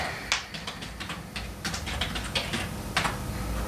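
Computer keyboard typing: scattered single key clicks, irregularly spaced, over a low steady room hum.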